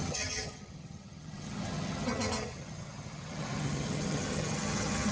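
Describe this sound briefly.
Heavy diesel logging trucks driving past close by, their engines running loud.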